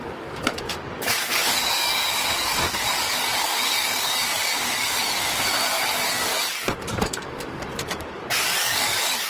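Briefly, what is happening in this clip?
Handheld power tool cutting through the Ford torque tube: a steady whine over a hissing cutting noise.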